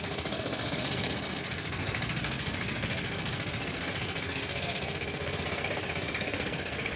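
Vehicle engine running steadily close by at low speed, with a fast, even pulsing beat.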